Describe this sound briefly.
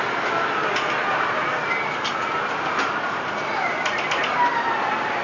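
Busy street-food stall ambience: a steady hiss, the chatter of voices in the background, and scattered sharp clicks of metal tongs on the grill trays.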